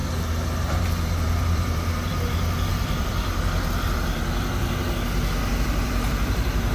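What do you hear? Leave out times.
A steady low engine hum from a work truck idling, slowly growing louder.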